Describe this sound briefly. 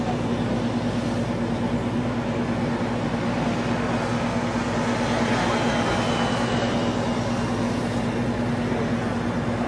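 Steady engine drone with a constant low hum and no clear changes.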